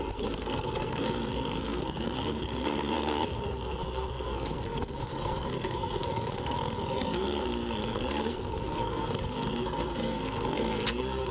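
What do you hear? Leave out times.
Two-stroke engine of a Husqvarna TE125 dirt bike running hard, its revs rising and falling over and over as the throttle is worked and the gears change.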